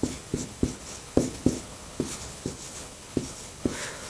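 Dry-erase marker writing on a whiteboard: a faint string of short strokes and taps, about three a second, irregularly spaced.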